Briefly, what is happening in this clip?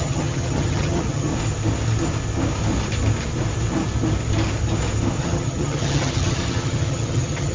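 Cab noise of class 52 steam locomotive 52 4867, a two-cylinder 2-10-0, under way: a steady heavy rumble with steam and rail noise, a few steady whining tones, and scattered knocks and clanks.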